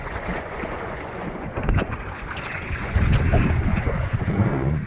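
Water splashing and sloshing close to a board-mounted action camera as a bodyboarder paddles with his hands, with wind buffeting the microphone. A heavier low rumble of water and wind swells up about three seconds in.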